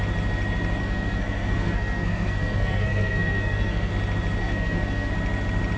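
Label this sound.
drone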